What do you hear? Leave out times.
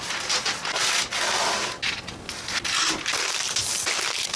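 Sheets of baking paper crinkling in bursts as they are folded, creased and cut with scissors, with short pauses between handlings.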